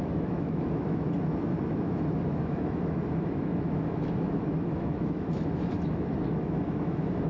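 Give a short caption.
Steady jet engine and airflow noise inside an airliner cabin in flight.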